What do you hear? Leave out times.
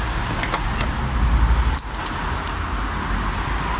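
Rumble of wind and handling noise on a phone microphone, with a few scattered clicks and knocks.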